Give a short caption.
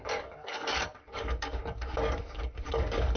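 Small plastic and metal plumbing parts being handled and screwed together: a dense run of quick clicks, taps and rubbing.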